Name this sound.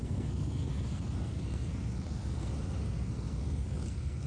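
motorcycle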